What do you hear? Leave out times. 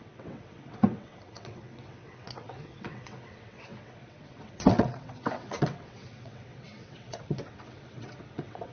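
Irregular clicks, taps and rubbing of hands handling plastic and metal parts and wiring inside the base of a twin-tub washing machine.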